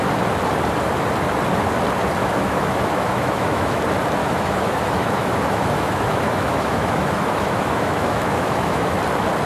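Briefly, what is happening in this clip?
Mallyan Spout waterfall falling down a rock face and splashing onto boulders, a steady rush of water with no change in level.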